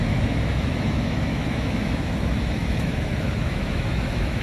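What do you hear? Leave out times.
Steady outdoor background noise: wind on the microphone over a low rumble, with no distinct sound standing out.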